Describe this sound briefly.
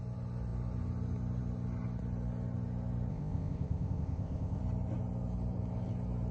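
Steady low electrical hum of aquarium equipment.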